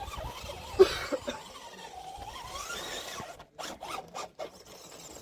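RC rock crawler's Tekin 35T brushed motor and geartrain whining, the pitch rising and falling with the throttle as it drives onto the rock. A sharp knock about a second in, and scattered clicks and knocks in the last two seconds as the tyres and chassis work over the rock.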